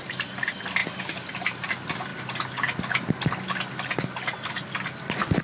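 Irregular light clicks and knocks outdoors over a steady high-pitched whine, with a few faint chirps early on; near the end comes a louder rustle and knock of the phone being handled.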